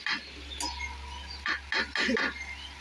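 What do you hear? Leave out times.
Bajaj stand fan running with a low steady hum.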